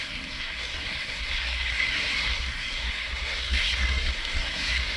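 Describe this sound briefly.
Snowboard sliding and carving down groomed snow: a scraping hiss that swells and fades through the turns, with wind rumbling on the microphone.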